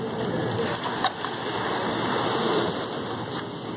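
Steady rushing noise of surf washing over shoreline rocks, with a brief click about a second in.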